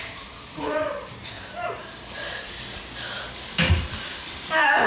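Kitchen tap running into a sink with a steady hiss, while children gasp and call out; a sharp click just after the start and a loud knock about three and a half seconds in.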